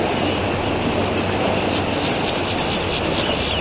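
Outdoor summer ambience of insects chirping steadily in long grass, with a few faint short chirps over it.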